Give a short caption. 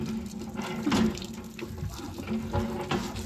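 Hand pump being worked, water pouring from its spout and splashing into the basin below.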